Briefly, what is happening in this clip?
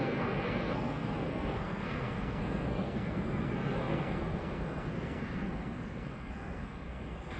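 Jet engine noise from Boeing 737 airliners climbing out after takeoff.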